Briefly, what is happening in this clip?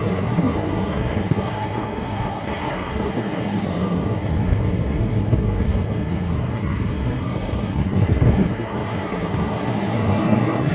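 Boeing 767-300ER jet engines spooling up to takeoff power.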